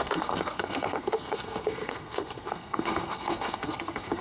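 Irregular small clicks, taps and rustles of hands fitting a new fuel filter element into the plastic fuel filter housing of a Cummins 5.9 diesel, with a few sharper knocks along the way.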